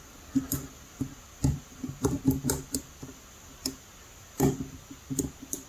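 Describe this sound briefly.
Lock pick working the tapered pin tumblers of a brass cylinder lock: sparse, irregular small clicks as pins are pushed one at a time, a few of them louder than the rest.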